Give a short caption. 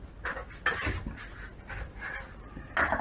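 Hands working on the plastic housing and parts of a Tacx Flux smart trainer: scattered clicks, knocks and light clatter of hard parts.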